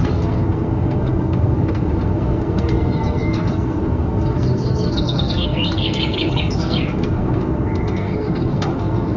burg/wupper: schlossplatz - the city, the country & me: noise of chairlift motor and wind-whipped ropes of flagstaffs
fresh spring day, noise of chairlift motor, wind-whipped ropes of flagstaffs, singing birds, tourists
the city, the country & me: may 6, 2011